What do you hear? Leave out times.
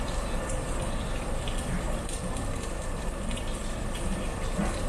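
Thick slabs of pork belly sizzling on a charcoal grill grate: a steady hiss with scattered small crackling pops as the fat renders.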